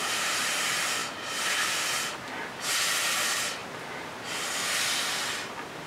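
Breath blown through a drinking straw onto wet acrylic pour paint to push it around the canvas. There are four long, breathy blows, each about a second long, with short pauses between.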